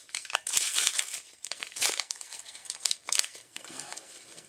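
Plastic wrapper of a trading-card pack crinkling as hands tear it open and slide the cards out, in a run of irregular crackly rustles that die down near the end.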